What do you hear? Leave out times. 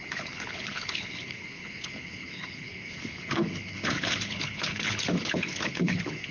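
Water splashing and knocking from a lift net on a bamboo pole being hauled and shaken against a small boat's side.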